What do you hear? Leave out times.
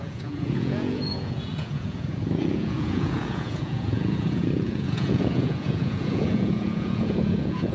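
Riding on a motorcycle through city traffic.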